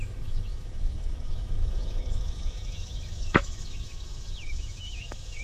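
Wind buffeting the microphone in a loud, gusting rumble, with birds chirping faintly in the background. A single sharp click cuts through a little past halfway.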